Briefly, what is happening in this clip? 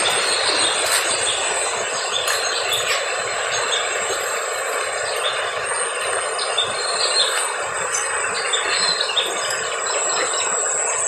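Rural outdoor ambience: insects chirping in rapid, repeated pulses over a steady hiss, with scattered higher chirps.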